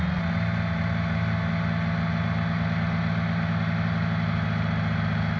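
Multirotor drone's electric motors and propellers running steadily, picked up by the camera on the drone itself: a low hum with a thin high whine on top. The pitch shifts briefly at the start as the motors change speed, then holds steady.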